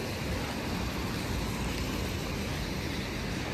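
Steady street noise of traffic on rain-wet roads: an even hiss with no distinct events.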